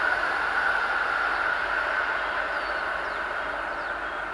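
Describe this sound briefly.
The rush of an electric passenger train passing close by, with short horn toots.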